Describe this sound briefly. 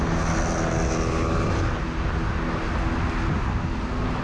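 Steady city road traffic: cars running along a busy street.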